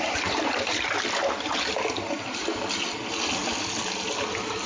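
Kitchen faucet running a steady stream of cold water into a stoneware crock-pot insert sitting in the sink, with a hand swishing the pieces in the water and small irregular splashes. The cold water is cooling the hot water in the pot.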